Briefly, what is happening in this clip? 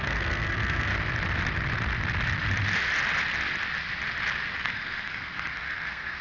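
KTM 530 EXC-R single-cylinder four-stroke enduro engine running under load at speed, with a steady rush of wind and road noise.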